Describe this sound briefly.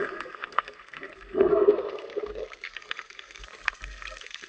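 Water gurgling and sloshing in irregular surges, muffled.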